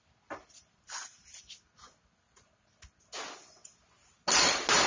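Light metal clinks of the cart corral's tube fittings and snap pin being handled, then two loud knocks about half a second apart near the end: a rubber mallet tapping the snap pin down into the leg pocket.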